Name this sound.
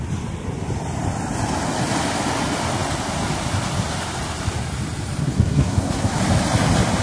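sea surf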